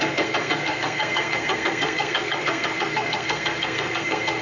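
Knee mill running at its lowest head speed with a rotating boring bar cutting a journal under power quill feed: a steady machine whine with a rapid, even pulsing of about six or seven beats a second.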